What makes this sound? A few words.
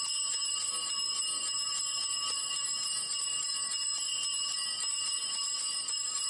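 altar bell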